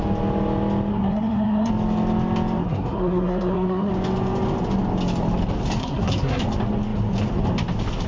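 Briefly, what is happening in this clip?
In-cabin sound of a 2002 Subaru Impreza turbo wagon's turbocharged boxer engine at full rally pace on gravel, revving up again and again through the gears with a drop at each shift. Stones and gravel click and rattle against the car throughout.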